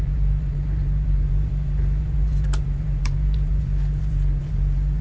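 A few sharp knife knocks on a cutting board about halfway through, as lotus root is sliced about 1 cm thick, over a steady low hum.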